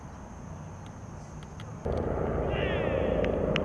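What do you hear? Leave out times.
Outdoor ambience.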